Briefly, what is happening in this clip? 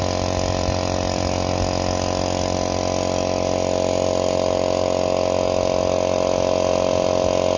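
Oil-lubricated piston air compressor running steadily with its newly replaced valve reed, pumping up the tank.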